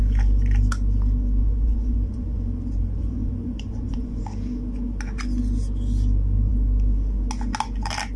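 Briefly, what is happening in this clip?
Small plastic toy kitchen pieces being picked up and handled: scattered light plastic clicks, taps and rustles, over a steady low hum.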